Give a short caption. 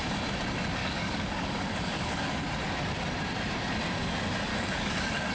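Coal cars of a BNSF freight train rolling past at steady speed: continuous loud wheel-on-rail noise, with a few thin, faint high squealing tones over it.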